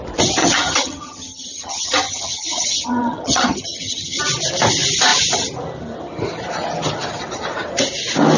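Cleaning a refrigerator by hand: rubbing, scrubbing strokes with a series of knocks and clatters as parts are handled, the loudest a thump about eight seconds in.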